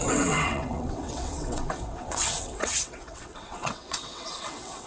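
Rustling of a body-worn camera and gear as an officer moves inside a patrol car cabin, with a few sharp clicks. A low rumble under it fades out about two seconds in.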